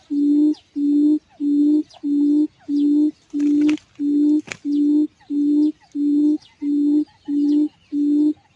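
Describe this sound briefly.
Quail call played from a speaker as a trapping lure.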